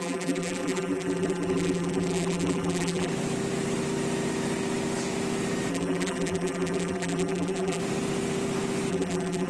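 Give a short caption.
Yanmar marine diesel engine running steadily in an engine room: a loud, even drone with a constant low hum that holds unchanged.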